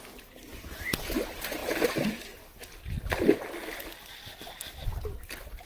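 Water splashing and sloshing in several irregular bursts, with low thumps between them.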